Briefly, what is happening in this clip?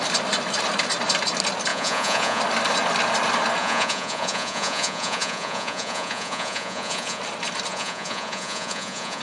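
Tractor engine running with the loader wagon it pulls clattering and rattling as it drives across the slope, the sound fading as it moves away.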